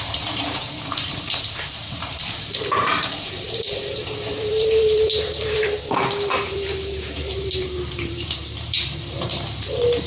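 Wonton-wrapper mini martabak frying in hot oil in a wok: the oil crackles with many small sharp pops, with a couple of louder knocks as they are turned. A faint steady tone runs under it from about two and a half seconds in.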